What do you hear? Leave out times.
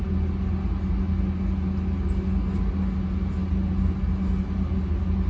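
Vacuum pump of a probe station running with a steady low drone, holding the probe positioners down by suction. A few faint clicks come from handling the probe tip.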